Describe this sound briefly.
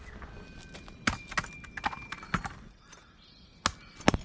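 A machete chopping into a green coconut's husk: a series of sharp, irregular knocks, about nine in all.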